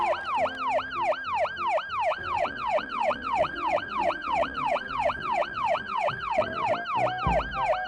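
Emergency vehicle siren in a fast yelp, its pitch sweeping up and down about three times a second, cutting off just before the end.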